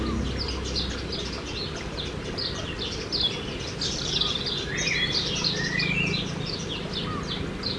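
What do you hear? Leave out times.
Garden birds chirping and calling.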